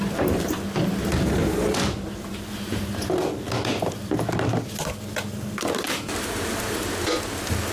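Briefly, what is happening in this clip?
Irregular knocks and clatter of kitchen work, mostly in the first two-thirds, over a steady low hum.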